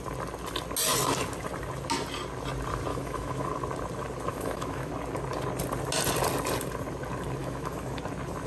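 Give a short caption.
Metal ladle stirring a large metal pot of milky macaroni soup, with many irregular clinks and scrapes of metal on metal against the pot's sides and bottom.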